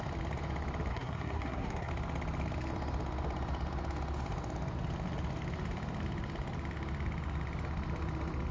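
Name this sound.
engine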